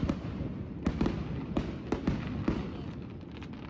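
Aerial fireworks bursting: an irregular run of sharp cracks and bangs over a low rumble, thinning out near the end.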